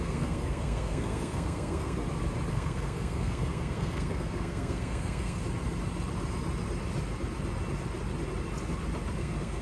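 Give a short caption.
Tracked excavator's diesel engine running steadily while its hydraulics lower a concrete pipe on a strap into a trench.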